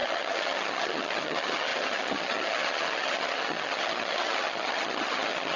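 Chest-to-shoulder-high surf breaking on a beach, a steady rush of waves, with a fairly strong onshore wind buffeting the microphone.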